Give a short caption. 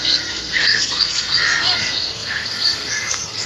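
Many birds chirping together in a dense run of short, quick chirps.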